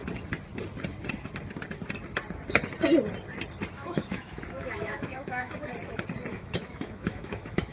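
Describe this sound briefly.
Many quick footsteps of a group of footballers going down concrete stairs, a dense, uneven patter of footfalls.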